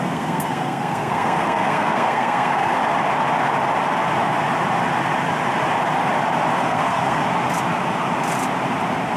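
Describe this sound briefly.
Gautrain electric train running at speed through a tunnel, heard from inside the driver's cab: a steady noise of the wheels on the rails and the train's running gear, echoing off the tunnel walls.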